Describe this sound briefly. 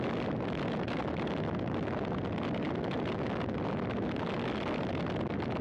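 Loud, steady wind noise on a bike-mounted camera's microphone as a road bike rides at about 33 to 44 km/h, mixed with tyre and road rumble.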